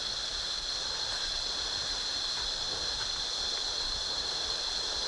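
Steady, high-pitched drone of forest insects over the even hiss of flowing stream water.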